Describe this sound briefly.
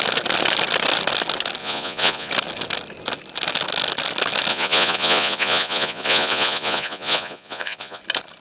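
Specialized Stumpjumper mountain bike riding a dirt and leaf-covered singletrack, heard through its frame: tyres crunching over the trail, with many sharp rattles and knocks from the bike as it hits bumps.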